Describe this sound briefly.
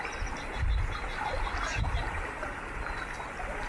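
Steady rush of the Jemez River, a shallow freestone trout stream, running over rocks. Uneven low rumbles of wind hitting the microphone come and go, and short, rapid chirping trills sound several times.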